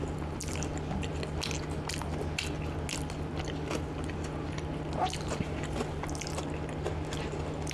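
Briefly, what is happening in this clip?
Close-miked eating.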